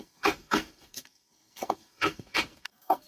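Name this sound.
wood striking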